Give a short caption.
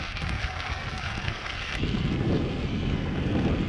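Wind rushing over the microphone of a camera riding along on a Veteran Sherman electric unicycle on a gravel track.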